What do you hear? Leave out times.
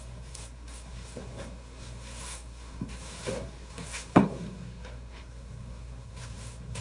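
Electric dog clippers humming.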